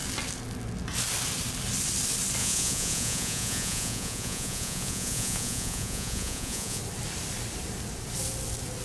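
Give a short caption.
Striploin steak sizzling on a hot steel teppanyaki griddle.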